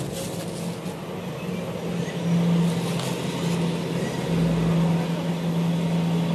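A steady low hum, as of a running motor, with faint soft rustles over it.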